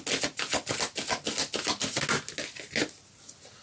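A deck of tarot cards shuffled by hand: a rapid run of papery card clicks that stops about three seconds in.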